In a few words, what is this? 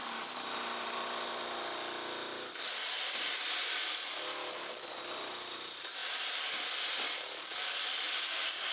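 demolition hammer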